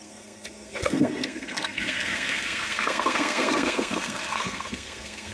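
Kohler Embrook toilet flushing: a faint click, then water rushing into and draining from the bowl for about four seconds, easing off near the end.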